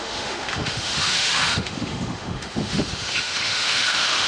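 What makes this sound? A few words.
trowel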